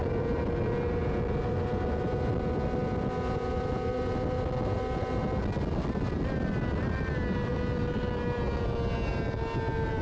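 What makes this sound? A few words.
motorcycle engine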